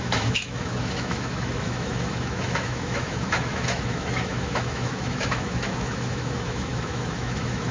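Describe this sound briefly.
A pan of tomato soup bubbling on an electric stove over a steady low hum.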